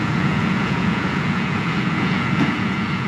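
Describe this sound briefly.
Steady roar of the fire jetting from a clay stove under a kadhai of hot frying oil.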